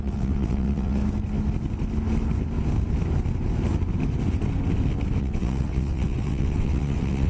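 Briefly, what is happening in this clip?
BMW F800GS parallel-twin engine running at steady cruising speed on the road, under heavy wind rush on the microphone.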